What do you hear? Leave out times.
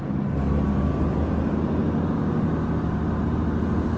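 Steady engine and road noise of a car driving along, heard from inside its cabin.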